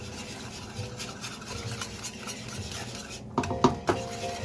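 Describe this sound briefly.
Wire whisk scraping and stirring around a stainless steel saucepan of thick cheese sauce as the cheddar melts into it.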